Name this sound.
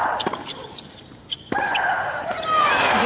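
tennis rally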